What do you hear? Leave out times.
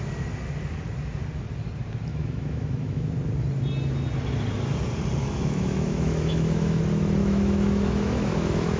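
Road traffic: motorcycles and cars passing, a steady low rumble of engines and tyres.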